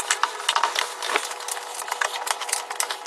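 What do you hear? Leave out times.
Screwdriver clicking and scraping against a plastic shower drain as a rubber drain gasket is pried and pushed into place around the pipe: a long, irregular run of small clicks and rattles.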